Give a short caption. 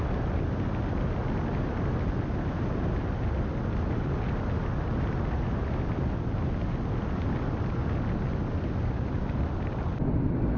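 Z602 XL ultralight on short final and landing roll: steady engine and airflow noise with wind buffeting the microphone.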